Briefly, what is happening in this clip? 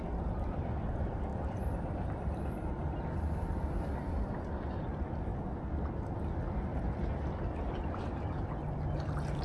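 Steady low rumbling noise of wind and sea water at the shoreline, with a few faint clicks.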